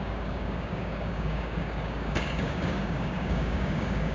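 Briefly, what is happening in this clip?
2M62 twin-section diesel locomotive with its two-stroke diesels running, hauling a work train past at speed, the wheels knocking over the rail joints.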